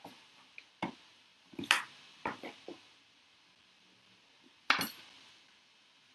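Plastic craft tools being handled: a run of light clicks and taps as the clear stamp and acrylic pieces are set aside, then one sharp plastic snap about four and a half seconds in as the clip-lid tub of embossing powder is opened.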